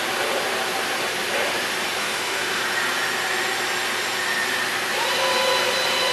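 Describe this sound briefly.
Milltronics HMC70 CNC horizontal boring mill running under power, a steady mechanical hum and hiss.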